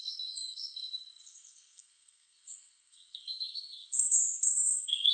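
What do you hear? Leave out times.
Songbird singing outdoors.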